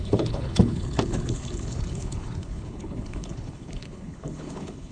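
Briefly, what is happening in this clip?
Steady low rumble of wind and water noise aboard a small aluminum fishing boat.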